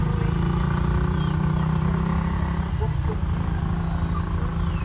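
Outdoor dawn ambience: a steady low rumble that eases after about three seconds, with a few faint high bird chirps.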